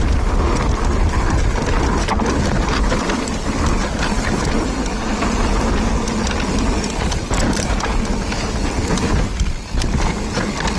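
Mountain bike riding fast down a dirt forest trail: wind rumbling on the microphone, tyre noise, and the bike rattling and knocking over bumps, with a sharp knock about seven and a half seconds in. It gets quieter near the end as the bike slows.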